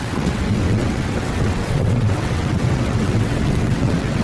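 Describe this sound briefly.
Heavy, steady rain with rolling thunder.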